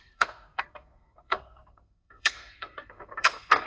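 Irregular sharp clicks and knocks from a metal awning leg being adjusted to height, several spread out and a louder quick cluster near the end.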